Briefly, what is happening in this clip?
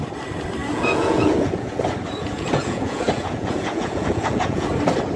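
Steam-hauled heritage railway carriages running along the line, heard through an open carriage window: a steady rumble with the wheels clattering over the rail joints.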